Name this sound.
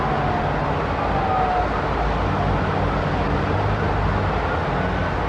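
siren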